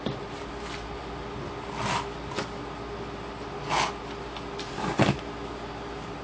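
A handheld adhesive tape runner is drawn across the back of paper die cuts in two short scraping strokes, with paper handling between them. A pair of sharp knocks, the loudest sound, comes about two thirds of the way through, as the tool is set down on the table. A steady low hum runs underneath.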